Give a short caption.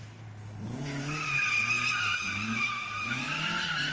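A slalom car's engine revs hard and drops back again and again, with its tyres squealing through the long turns.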